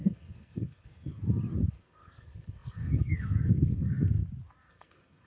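Gusts of wind buffeting the phone's microphone with a low rumble, strongest about two and a half to four seconds in. Under it are a steady high insect drone and a series of short bird calls.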